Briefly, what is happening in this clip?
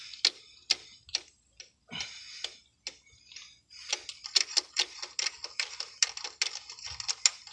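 Ratchet with a spark plug socket on an extension clicking while it unscrews a spark plug from the cylinder head, with a few short scraping noises between strokes.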